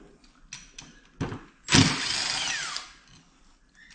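Cordless drill driver with an Allen-key bit running for about a second, undoing a bolt on a go-kart's wheel rim; its pitch falls as the motor winds down. A small knock comes about half a second before it.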